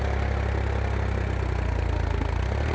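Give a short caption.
Farm tractor's diesel engine running steadily with a deep, low drone as it tows a loaded transformer trailer through mud, its note dipping briefly a few times.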